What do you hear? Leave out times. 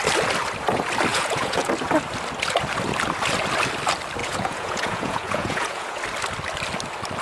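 Wind buffeting the microphone over choppy lake water splashing and lapping around a small boat, a steady rushing noise that rises and falls.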